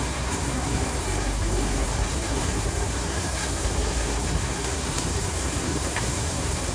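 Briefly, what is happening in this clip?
Hamburgers sizzling faintly on a griddle over a steady low rumble, with a few light clicks of a metal spatula.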